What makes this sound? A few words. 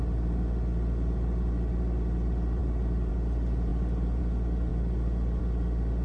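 excavator engine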